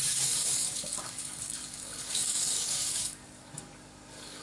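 Kitchen tap running into a stainless-steel sink while a mug is filled with cold water. The flow is loud at first, eases after about a second, surges again, and falls away sharply a little past three seconds in.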